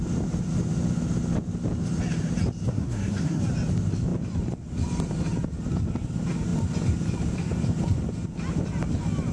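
Motorboat engine running steadily at towing speed, heard from on board, with wind buffeting the microphone and water rushing past.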